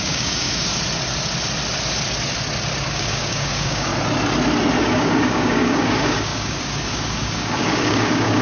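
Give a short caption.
Touchless automatic car wash heard from inside the car.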